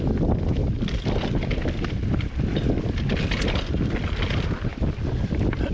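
Wind rushing and buffeting over an action-camera microphone on a mountain bike riding a trail at speed. Many short clicks and rattles from the bike running over rough ground come through the wind.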